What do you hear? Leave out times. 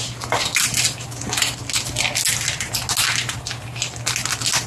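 Small plastic instant-noodle seasoning sachets being handled and torn open in the fingers: a scatter of short crinkles and crackles.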